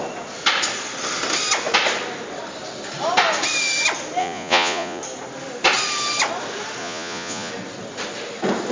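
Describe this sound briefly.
Pneumatic air tools on a pinball assembly line: several short bursts of compressed-air hiss, two of them with a steady whine from the tool, over background factory chatter.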